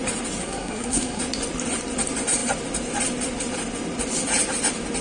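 A pen scratching across paper, writing out a line of words in many short strokes, faint over a low steady hum.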